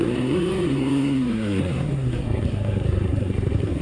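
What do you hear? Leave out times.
Dinli 450cc ATV's single-cylinder four-stroke engine being ridden hard.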